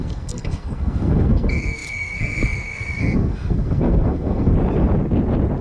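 Gusty wind rumbling on the microphone. About one and a half seconds in, a single steady high tone sounds for about a second and a half, the kind of signal that marks a change between work and rest in a timed interval workout.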